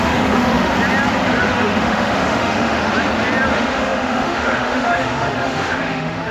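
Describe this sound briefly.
Street stock race cars' engines running in a pack around a dirt speedway: a steady engine drone that swells and eases slightly as the cars come past.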